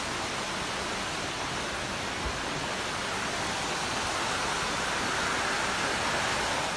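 Steady rushing of a fast mountain creek flowing over rocks, swelling a little in the middle, with two brief low thumps, one about two and a half seconds in and one near the end.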